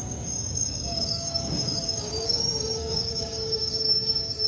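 Steel wheels of passenger coaches squealing against the rails as the train rolls along the platform: high-pitched squeals that waver in pitch, with a lower squeal joining about half a second in, over the rumble of the moving coaches.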